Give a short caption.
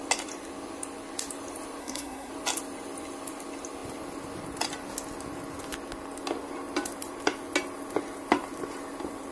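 A wooden spatula stirs and scrapes cashews frying in ghee in a nonstick pan, with irregular taps of the spatula against the pan. Under it runs the steady hum of the induction cooktop.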